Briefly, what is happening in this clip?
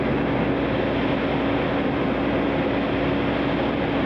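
Embraer E190's General Electric CF34 jet engines running steadily at idle: an even rush of noise with one constant low hum.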